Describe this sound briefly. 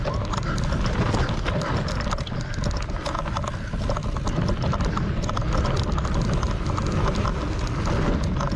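Mountain bike riding a dry dirt trail: tyre rumble with constant rattling and knocking from the bike over roots and bumps, under heavy wind buffeting on an action camera's microphone.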